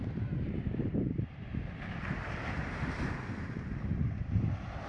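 Sea waves breaking and washing up a sandy beach, with strong wind buffeting the microphone in a heavy low rumble.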